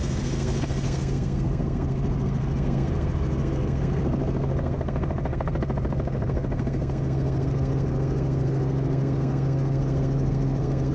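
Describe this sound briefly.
Robinson R44 Raven II helicopter in flight, heard inside the cabin: a steady, loud drone from its engine and rotors, with a hiss that comes and goes above it.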